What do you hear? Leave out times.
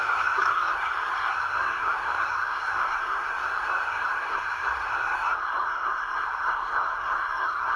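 Model steam locomotives running on a layout: a steady, rapid pulsing hiss of chuffing and running gear.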